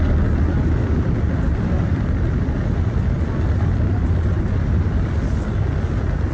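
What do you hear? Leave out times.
Steady road noise of a moving car heard from inside the cabin: engine and tyres rolling on wet pavement.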